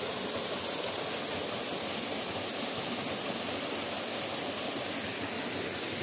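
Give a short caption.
Small waterfall pouring into a rock pool.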